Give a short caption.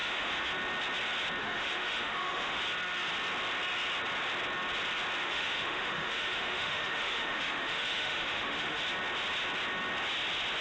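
Steady rushing airflow noise over the onboard camera's microphone on a Maxi Swift model aircraft flying in high wind, with faint thin whining tones coming and going.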